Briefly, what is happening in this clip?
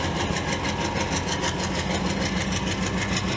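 Comboios de Portugal diesel locomotive starting a heavy freight train of open wagons, its engine working hard with a fast steady throb. The engine grows gradually louder as the locomotive draws closer.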